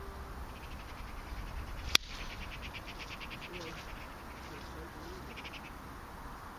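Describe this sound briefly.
A golf iron striking the ball.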